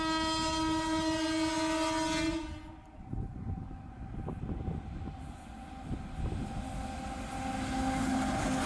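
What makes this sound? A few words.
freight train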